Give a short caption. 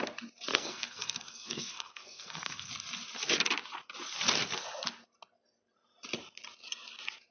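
Crackling, hissing static in irregular bursts.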